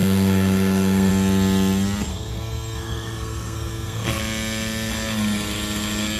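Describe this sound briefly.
Stepper motors of a TimSav CNC foam cutter driving the gantry.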